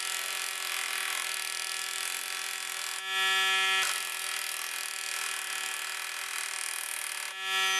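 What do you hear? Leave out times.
Pneumatic air wrench running, winding the castle nut down an MGB half-shaft to draw the shaft and its hub bearing out of the axle tube. A steady machine hum throughout.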